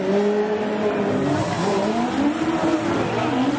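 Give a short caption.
Legends race cars doing donuts, their Yamaha motorcycle engines revving up and down over and over, with tyre squeal as the rear tyres spin.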